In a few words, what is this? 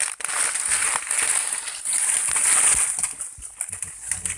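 undergrowth rustling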